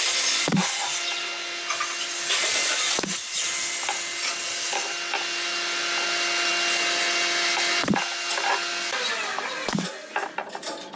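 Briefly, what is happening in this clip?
Pneumatic brad nailer firing into pine boards.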